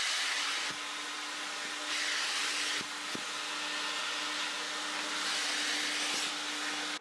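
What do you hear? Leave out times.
Self-serve car wash vacuum running: a loud rushing of air with a steady motor hum, changing a little as the nozzle moves.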